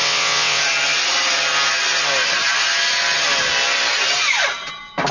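Circular saw cutting across a milled red oak plank. The motor runs steadily through the cut, its pitch dipping under load, and winds down about four and a half seconds in. A single sharp knock of the board follows.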